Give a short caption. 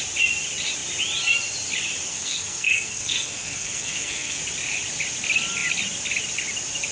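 A steady high drone of insects under birds chirping and calling.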